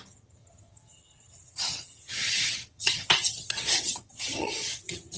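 Small scissors snipping into the plastic frame of a Daihatsu Terios cabin air filter, heard as several sharp clicks in the second half, with rustling as the filter is handled.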